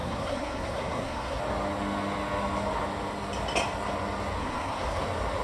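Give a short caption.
Electric hand mixer with dough hooks running steadily in a stainless steel bowl of dough.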